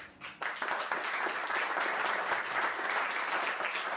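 Audience applauding. A few scattered claps in the first half-second swell into full, steady applause within about a second.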